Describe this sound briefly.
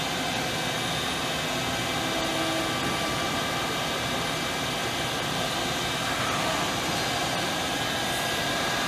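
Steady hum and fan whir of a Doosan VC400 CNC vertical machining center standing under power, with its electrical cabinet fans and spindle oil cooler running. Several steady tones run through it.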